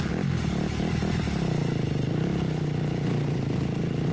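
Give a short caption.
Enduro dirt bike engines.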